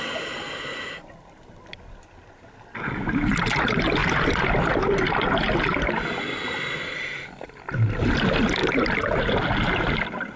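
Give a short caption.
Scuba diver breathing through a regulator underwater.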